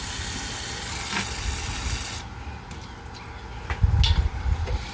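Aerosol cleaner spraying in a steady hiss for about two and a half seconds, then cutting off: a blast to clear aluminum shavings from a freshly drilled and tapped bolt hole in an intake manifold. A few sharp clicks and low knocks follow about three and a half seconds in.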